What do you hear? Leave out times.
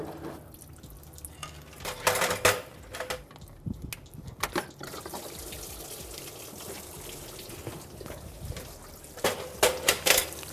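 Engine coolant draining from a pickup truck's radiator with the lower hose off, running as a steady stream into a plastic drain pan.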